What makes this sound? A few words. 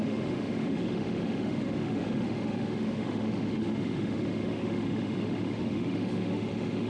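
jet engine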